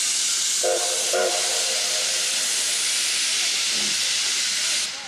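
Steam locomotive 2317, a 4-6-2 Pacific, blowing steam from its open cylinder cocks as it starts a train: a loud, steady hiss that cuts off suddenly about four and a half seconds in as the cocks are closed. About half a second in, two short whistle toots are heard over it.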